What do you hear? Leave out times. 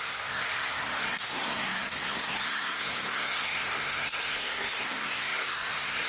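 Chicken and onions sizzling in oil in a kadai, stirred with a metal spatula that knocks and scrapes against the pan now and then.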